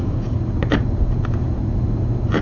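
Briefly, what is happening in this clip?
White charcoal pencil sketching on a wood panel: short, irregular scratching strokes of the pencil tip, over a low steady hum.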